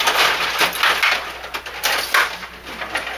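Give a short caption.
Sharp, irregular clacks and scrapes of ice hockey play: sticks, puck and skates on the ice.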